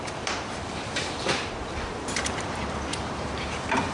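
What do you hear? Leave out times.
Scattered clicks and knocks of hands working in the engine bay, pulling the spark plug leads off a Daewoo Matiz's 0.8-litre engine.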